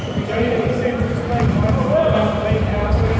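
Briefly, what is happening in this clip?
A basketball game on a hardwood gym floor: the ball bouncing as it is dribbled.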